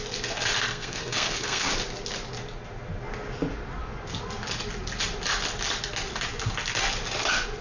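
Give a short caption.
Foil wrappers of Panini Chronicles basketball card packs crinkling and tearing as packs are ripped open, along with cards being handled.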